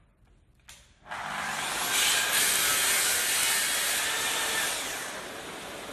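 Festool HK 55 circular saw, with its dust extractor, starting up about a second in and cutting a 14.5-degree angle through an engineered timber floorboard on its FSK guide rail. The cut runs for about four seconds, then the noise drops to a lower steady running sound. A few light clicks of handling come before the start.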